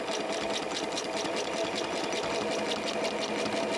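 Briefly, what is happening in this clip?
Janome 6600 domestic sewing machine stitching steadily at speed during free-motion ruler quilting: a motor hum with a rapid, even clatter of needle strokes.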